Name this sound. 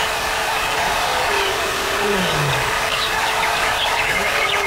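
lion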